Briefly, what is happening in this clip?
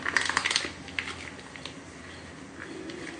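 A plastic margarine sachet crinkling and crackling in irregular bursts as it is squeezed by hand.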